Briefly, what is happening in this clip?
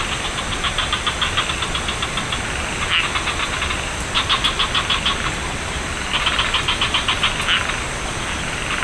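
Frogs calling.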